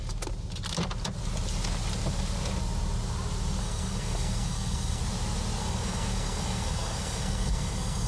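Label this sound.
car door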